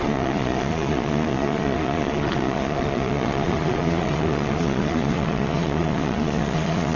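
Steady mechanical drone of airport apron noise: a constant low hum with a fainter higher tone over a noisy rush, holding an even pitch throughout.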